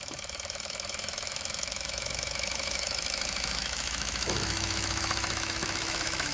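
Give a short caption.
Toy live-steam stationary engine running fast, its cylinder and flywheel making a rapid, even ticking clatter.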